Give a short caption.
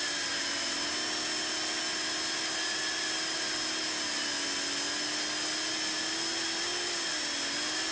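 Brushless motors and propellers of a 6-inch FPV quadcopter (T-Motor Velox 2207 2550KV) buzzing steadily, heard from on board over a steady hiss. The pitch rises and falls several times as the throttle changes.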